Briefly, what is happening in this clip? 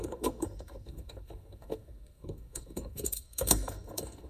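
Bolts being run in finger-tight on the impeller housing of a Volvo Penta raw water pump: many light metallic clicks and ticks.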